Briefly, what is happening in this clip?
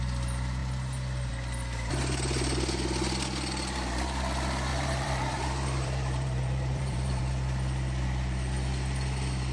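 Tracked skid steer loader's engine running steadily while it carries a heavy log section.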